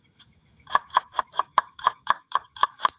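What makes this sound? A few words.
knife chopping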